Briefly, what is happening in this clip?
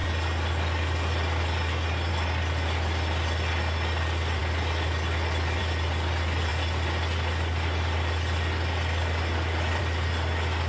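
Truck-mounted borewell drilling rig running steadily while drilling: a loud, constant low engine drone with a steady noisy rush on top as muddy water is flushed out of the borehole around the drill pipe.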